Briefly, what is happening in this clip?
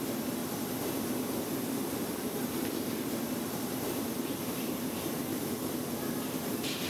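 Steady roar of a glassworks floor, the gas-fired glass furnaces and their blowers running without a break. A few faint clicks and taps of metal tools sound over it.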